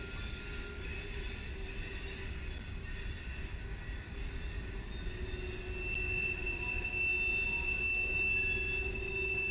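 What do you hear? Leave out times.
Freight train cars rolling past, their steel wheels squealing in several steady high-pitched tones over a low rumble.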